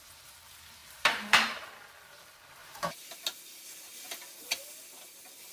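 Mirin poured into a hot pan of fried anchovies in a sugar and soy glaze, giving a brief loud sizzle about a second in. A low sizzle then continues while a spatula stirs the anchovies, with light knocks of the spatula against the pan.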